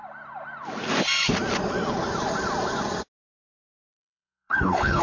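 Police car siren wailing in quick repeated falling sweeps, with a loud noisy rush coming in about a second in. It cuts off suddenly into silence a little after three seconds. Near the end a louder siren starts, its pitch rising and falling several times a second over steady low tones.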